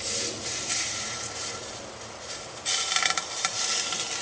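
Liquid propane boiling hard and sizzling around a room-temperature flower pushed down into it, a crackly hiss that grows louder about three seconds in.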